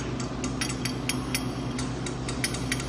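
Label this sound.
bearing puller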